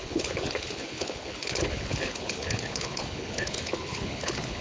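Canh chua (sour fish soup) simmering in a metal wok: faint, scattered ticks and pops.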